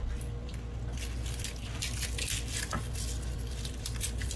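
Papery crackling and a few light clicks as unpeeled garlic cloves are broken off the bulb and dropped into the pot.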